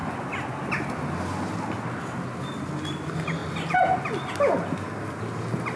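Two short, high-pitched animal cries about four and four and a half seconds in, over scattered faint chirping.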